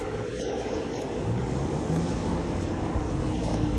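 Steady low rumble and wind noise while riding a Lime electric scooter along a road: wheels rolling on asphalt, with air rushing over the microphone.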